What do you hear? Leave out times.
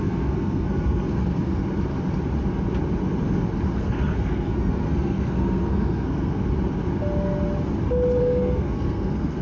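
Boeing 737-800 cabin noise while taxiing, heard from a window seat over the wing: the CFM56-7B turbofan engines give a steady low rumble at taxi power.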